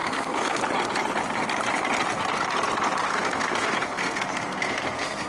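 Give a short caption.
Small wagon's wheels rolling and crunching over gravel as a miniature horse pulls it, mixed with hoof and footsteps on the gravel.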